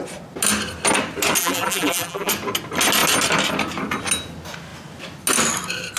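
Steel pushrods and a dial caliper being handled on a metal workbench: a quick run of sharp metallic clicks and taps for several seconds, then one louder clatter about five seconds in.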